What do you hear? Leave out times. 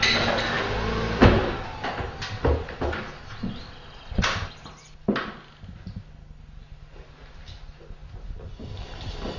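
Emergency vehicle siren wailing.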